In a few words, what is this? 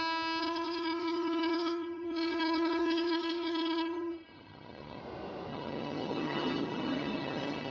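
train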